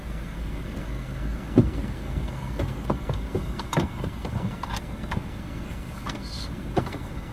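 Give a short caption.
Car engine idling with a steady low hum, heard from inside the cabin, with a scatter of sharp clicks and knocks in the cabin.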